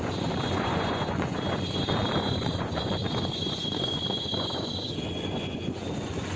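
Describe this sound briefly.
Busy street traffic heard from a moving vehicle: steady road and engine noise.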